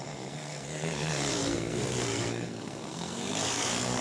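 Racing underbone motorcycles passing at high revs, the engine sound swelling twice as bikes go by, about a second in and again near the end, with the engine pitch sliding as they pass.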